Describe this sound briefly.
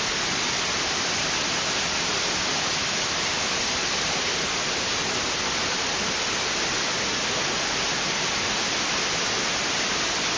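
Loud, steady rush of a mountain stream's whitewater tumbling over rocks, close to the microphone.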